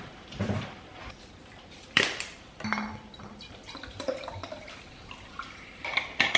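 Water poured from a glass bottle into a plastic drinking bottle, with sharp clicks and knocks of the bottles and caps being handled at the start and again near the end.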